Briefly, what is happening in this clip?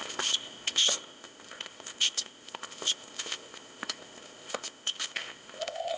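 Tennis rally on a hard court: sharp racket strikes and ball bounces at irregular intervals, with brief high shoe squeaks as the players move.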